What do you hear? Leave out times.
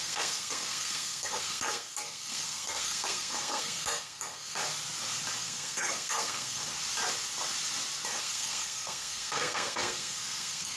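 Vegetables sizzling in hot oil and ghee in a metal kadai, a steady hiss.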